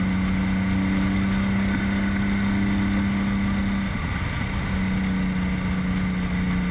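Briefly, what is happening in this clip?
Yamaha XS850's three-cylinder engine running under way on the road, its note climbing slowly in pitch as the bike gathers speed.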